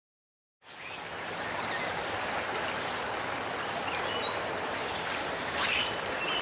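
Small trout stream running steadily, starting about a second in, with a few short high chirps over it.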